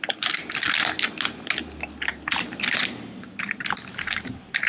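Makeup brushes and small plastic makeup cases being rummaged through and handled: quick, irregular clicks and rattles, thinning out for a moment a little past halfway, then busy again near the end.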